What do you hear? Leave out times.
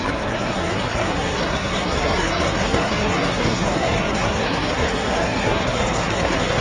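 Ocean surf breaking on a sandy beach, a steady rushing noise.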